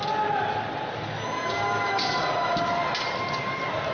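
Indoor arena ambience: a murmuring spectator crowd and distant voices echoing in a large gymnasium, with a few sharp knocks.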